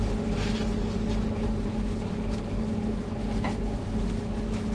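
Steady machine hum with a held low tone, and a few faint taps and rustles as bread is handled on paper.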